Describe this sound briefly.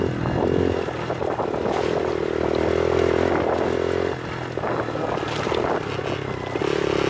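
Bullit Hero 125 motorcycle's 125cc engine running under way over a rough gravel track.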